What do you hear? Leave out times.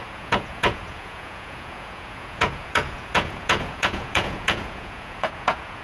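Hammering during construction of a wooden hut.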